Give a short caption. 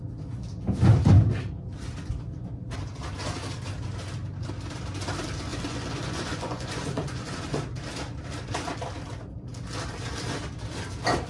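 Kitchen handling noises.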